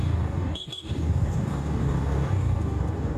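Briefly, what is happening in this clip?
Motorcycle engine running steadily on the move in road traffic.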